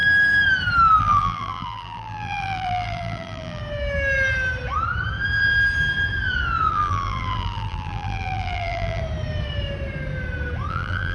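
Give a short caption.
Fire department squad truck's siren wailing.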